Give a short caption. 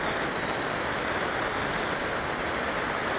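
Electric motor and pusher propeller of an Easystar 2 RC foam plane running with a thin high whine under loud, steady rushing airflow on the onboard camera's microphone.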